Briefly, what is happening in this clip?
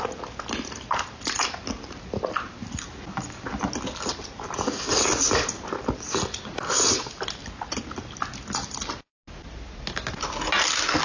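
Close-miked eating sounds: wet chewing, lip smacks and slurps of saucy buldak ramen noodles and dumplings, in irregular bursts.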